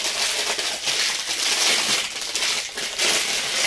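Clear plastic packaging bag crinkling and rustling in the hands as a coiled GPS antenna cable is taken out of it, with one louder crackle about two seconds in.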